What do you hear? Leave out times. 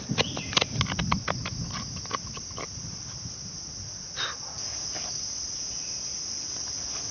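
A knife scraping and knocking as it carves out the inside of a small wooden bowl cut from a log section, in many short strokes.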